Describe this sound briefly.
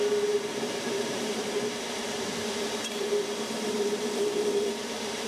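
An angle grinder with a sanding disc grinds a steel sword blade, a hissing grind with a whine that comes and goes.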